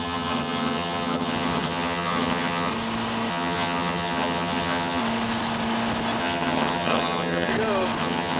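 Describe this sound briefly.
Motorboat engine running steadily while towing, over wind and water noise.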